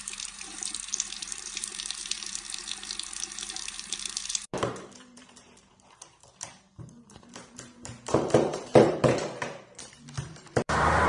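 Bathroom sink tap running, a steady splashing hiss of water into the basin. About four and a half seconds in it cuts off, giving way to scattered light clicks and taps, and a loud steady rushing noise sets in near the end.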